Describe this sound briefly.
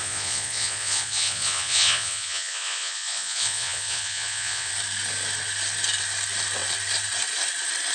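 Small pink toy washing machine running with water in its tub: a small motor whirring with a rattling, ratchet-like clatter.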